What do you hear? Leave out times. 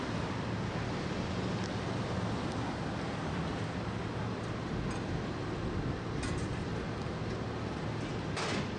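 Fire engine's diesel engine idling steadily: an even low rumble under a broad hiss.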